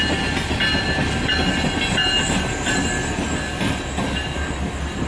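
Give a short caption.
Short freight train passing slowly, pushed by an EMD GP39-3 diesel locomotive with a caboose and one tank car ahead of it.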